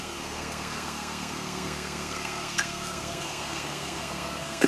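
Steady background hum and hiss, with a faint click near the middle and a couple of sharp clicks just before the end.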